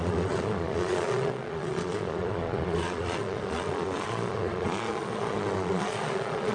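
Monster truck's supercharged big-block V8 engine running loud and revving as the truck drives and pops its front wheels up on the dirt arena floor.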